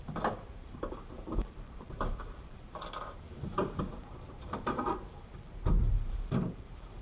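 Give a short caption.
Scattered clicks, scrapes and knocks of a hand tool and body plugs on the bare steel floor pan of a 1966 Dodge Charger as the plugs are pried out of their holes.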